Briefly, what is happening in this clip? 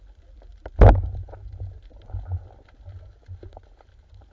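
Muffled underwater sound during spearfishing: a low rumble of water against the camera, with scattered knocks and clicks from the speargun and from handling the speared fish.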